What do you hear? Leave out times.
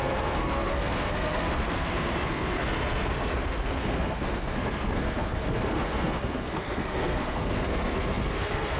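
Heavy wind rush over a motorcycle-mounted camera at racing speed on track.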